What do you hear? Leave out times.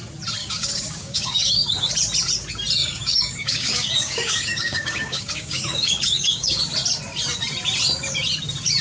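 Black-and-crimson oriole calling again and again among a busy chatter of other birds, with a few short whistled trills mixed in.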